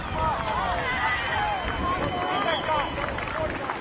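Players, coaches and spectators shouting and calling out over one another during a youth soccer match, with a thin, faint, steady high tone for about two seconds in the middle.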